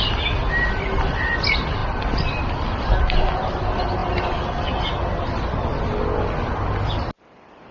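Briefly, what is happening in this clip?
Songbirds chirping in scattered short calls over a steady outdoor background.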